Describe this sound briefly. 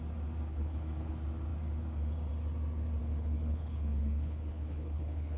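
Diesel engine of a Hyundai R140W-7 wheeled excavator running under load as it digs and swings soil into a dump truck, a steady low rumble that swells and eases with each work cycle.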